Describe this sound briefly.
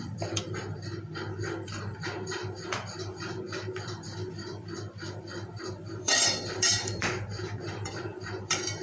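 Kitchen knife cutting white chocolate fudge on a plastic chopping board: quiet taps and scrapes.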